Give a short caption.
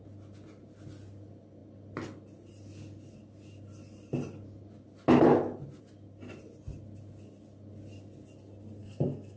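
Wooden rolling pin rolling out soft dough on a floured wooden counter, with a series of sharp wood-on-wood knocks as the pin strikes and is set down on the board.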